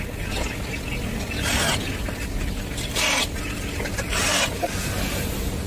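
Hands rubbing and sliding over the carpet-covered plywood cabinet: three short scrapes about one and a half, three and four and a half seconds in, the last followed by a small click, over a steady low hum.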